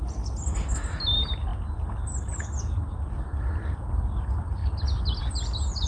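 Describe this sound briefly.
Small birds chirping and singing in short, scattered phrases over a steady low rumble.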